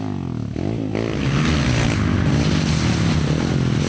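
Pit bike engine revving through a muddy trail section, its pitch rising and falling repeatedly with the throttle.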